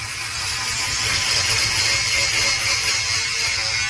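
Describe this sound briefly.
Handheld electric shaver buzzing steadily as it shaves off a mustache.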